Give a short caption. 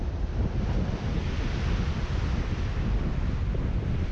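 Sea surf washing under heavy wind buffeting the microphone.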